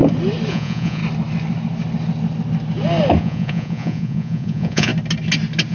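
Steady low hum of a stationary car, its engine idling, heard from inside the cabin. Two short squeaks that rise and fall come about half a second and two and a half seconds in, the second with a knock, and a quick run of sharp clicks follows about four and a half seconds in.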